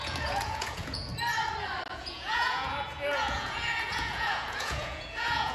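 Basketball dribbling on a hardwood gym floor with repeated bounces, under voices calling out across a large, echoing gym.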